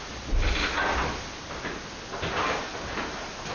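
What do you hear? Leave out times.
A person moving about off camera: a series of irregular knocks and scrapes.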